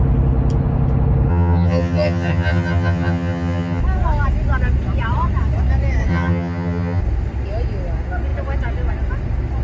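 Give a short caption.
A tour boat's engine running steadily with a low hum.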